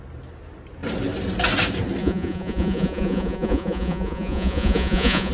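Running noise inside a moving Amtrak Auto Train car: a steady low rumble and hum with rattling. It jumps suddenly louder about half a second in and stays loud.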